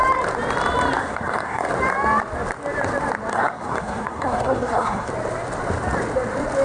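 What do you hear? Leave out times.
Several voices shouting and calling across the pool over the steady splashing of water polo players swimming hard.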